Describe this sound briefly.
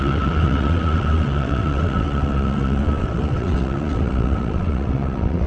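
Tokyo Metro 9000 series train's Mitsubishi IGBT-VVVF inverter and traction motors whining under braking, heard from inside the car over steady wheel and running rumble. The whine glides down in pitch as the train slows into a station.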